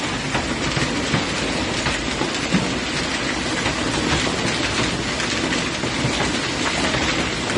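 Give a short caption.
Hail pelting down onto a paved walkway, lawn and street: a dense, steady patter of countless small hits.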